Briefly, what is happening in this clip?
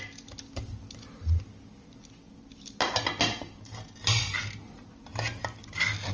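Can-opener blade of a Victorinox Swiss Army knife cutting through the rim of a tin can lid in short levering strokes: uneven bursts of metallic scraping and crunching, broken by sharp clicks.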